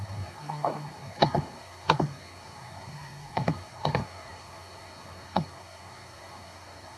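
Computer mouse button clicking several times, some clicks in quick pairs, then stopping.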